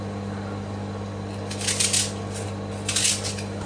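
Two short, crisp cuts of a kitchen knife through a raw onion, a little over a second apart, over a faint steady hum.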